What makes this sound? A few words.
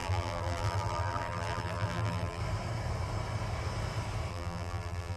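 volcano show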